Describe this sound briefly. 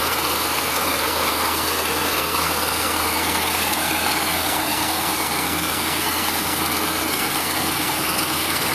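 Massey Ferguson tractor's diesel engine running steadily while it drives a front-mounted reaper cutting standing rice, its pitch wavering slightly with the load.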